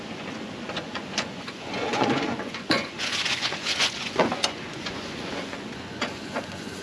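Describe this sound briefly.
Wind rushing over the microphone, with a string of knocks and clatters from things being handled.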